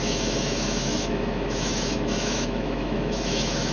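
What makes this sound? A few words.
airbrush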